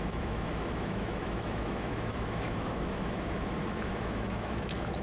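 Steady low background hum with a few faint, sharp clicks scattered through it.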